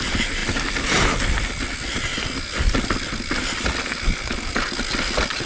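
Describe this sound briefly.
Full-suspension mountain bike moving over rough trail: continuous tyre and trail noise with frequent rattles and knocks from the bike over bumps, and a low rumble throughout.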